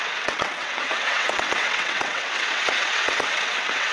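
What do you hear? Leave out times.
Aerial fireworks bursting in a continuous barrage, a dense crackle of many sharp pops from the bursting stars.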